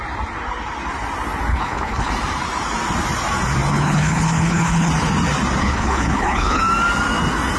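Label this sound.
siren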